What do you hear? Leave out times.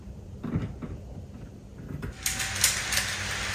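Scattered clicks and knocks of model train track being handled and fitted.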